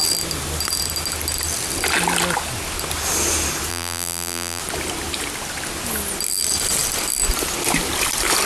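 Water sloshing and splashing as a hooked carp swirls and thrashes at the surface, with a few sharp clicks. The splashing is loudest about two-thirds of the way through and again near the end.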